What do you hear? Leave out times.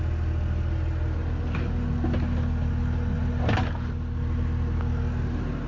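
TimberJack forestry machine's diesel engine idling steadily, heard inside the cab.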